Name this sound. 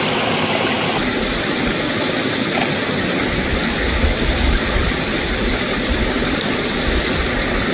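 ambient noise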